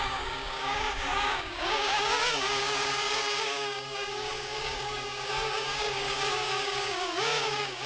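Parrot Bebop quadcopter's electric motors and propellers whirring as it lifts off and hovers. The pitch swings up and down about one and a half seconds in and again near the end as the motors change speed.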